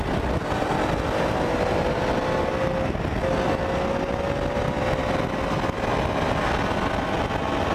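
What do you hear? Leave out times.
Motorcycle engine running hard at highway speed, its pitch climbing slowly in several long stretches with breaks between as the bike accelerates, under heavy wind rushing over the microphone.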